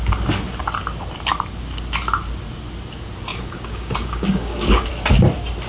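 English mastiff puppy chewing and biting, with scattered sharp taps and a few heavier thumps about four and a half seconds in.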